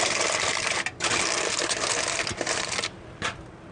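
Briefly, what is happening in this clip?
Aluminium foil crinkling and crackling as hands press and crimp it down into a pie plate over pie dough, lining the crust for blind baking. The crackling comes in several long spells with brief pauses.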